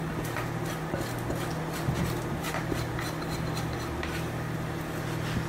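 Spatula scraping and tapping against a glass mixing bowl as sticky bread dough is scraped out, a few faint light clicks spread through, over a low steady hum.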